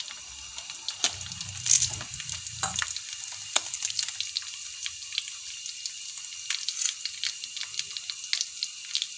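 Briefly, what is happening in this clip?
Whole tilapia deep-frying in hot oil in a wok: steady sizzling with many crackles and pops.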